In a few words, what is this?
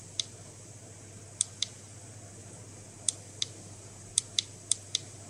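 clicks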